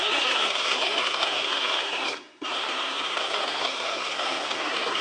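Blender motor running with frozen aronia berries and Doppelkorn in the cup, briefly chopping the berries to a coarse mash. It runs in two goes, stopping for a moment about two and a half seconds in.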